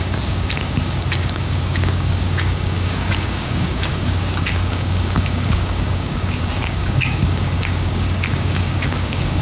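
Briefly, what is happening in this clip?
A tabby cat licking its paw and washing its face: faint, irregular wet clicks of tongue and mouth, over a low steady hum.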